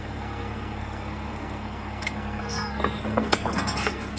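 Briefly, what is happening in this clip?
Tata Hitachi Zaxis 120 tracked excavator's diesel engine running steadily as it digs.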